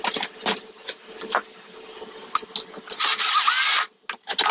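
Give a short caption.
Cordless drill-driver run in a quick string of short bursts on the small screws of a 3D-printed plastic tank hull.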